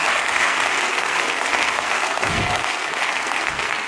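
Large seated audience applauding: a steady wash of many hands clapping that eases off slightly near the end.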